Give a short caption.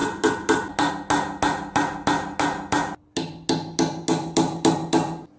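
Hammer striking a steel punch held on a rivet of a rusted cast-iron pipe wrench clamped in a bench vise.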